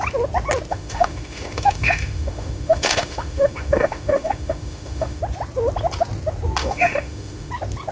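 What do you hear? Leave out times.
Francolins pecking seed from a plastic container on a wooden stump: irregular sharp taps and clicks of beaks on plastic and wood.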